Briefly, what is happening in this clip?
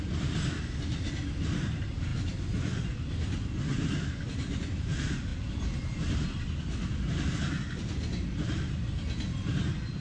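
Freight train rolling past: a steady low rumble of the cars, with the wheels clacking again and again over the track.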